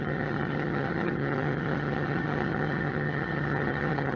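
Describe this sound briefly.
Lexmoto Milano scooter's engine running at cruising speed under wind and road noise.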